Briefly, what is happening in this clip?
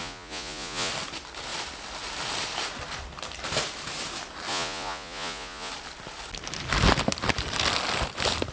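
Clothes and plastic bags rustling and crinkling as a hard-shell suitcase is packed.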